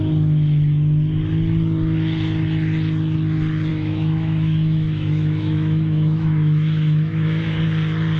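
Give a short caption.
A John Deere farm tractor's diesel engine runs at high revs under heavy load while pulling a weight sled, a loud steady drone.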